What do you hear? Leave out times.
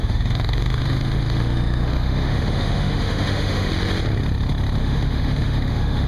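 Engine of a quad ATV fitted with rubber track units, running steadily as it pulls through a shallow creek and up the bank.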